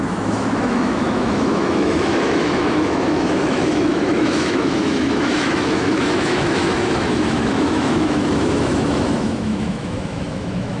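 Fire engine driving past on an emergency response, its engine and warning devices sounding loudly and continuously, easing off about nine and a half seconds in as it moves away.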